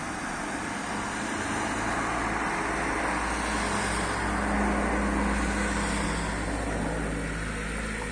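A car passing on the road below, its engine and tyre noise growing to a peak about five seconds in and then fading away.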